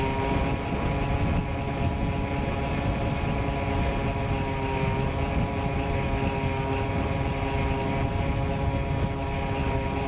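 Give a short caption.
RC plane's motor and propeller heard from on board, a steady multi-toned whine that dips slightly in pitch a couple of times, over a rush of wind noise.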